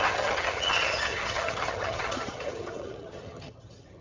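Audience applauding in a large hall, the clapping dying away steadily over a few seconds.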